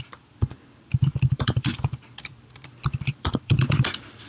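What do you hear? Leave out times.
Typing on a computer keyboard: several short flurries of keystrokes with pauses between them.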